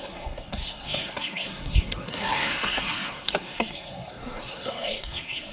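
Small knocks and clicks from handling fishing gear on a plastic kayak, with a dull thump about two seconds in and a brief rush of noise just after. Short bird chirps come and go throughout.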